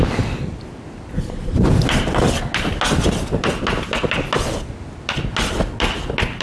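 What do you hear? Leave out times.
Chalk writing on a blackboard: a run of quick taps and short scratches as symbols are chalked.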